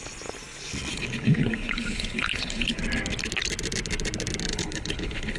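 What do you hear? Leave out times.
Band-powered speargun fired underwater.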